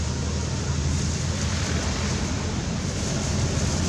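Steady outdoor background noise: a continuous rumble and hiss with a faint low hum underneath and no distinct events.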